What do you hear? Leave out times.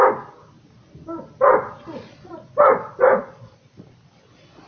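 A dog barking, about seven short barks in three quick runs.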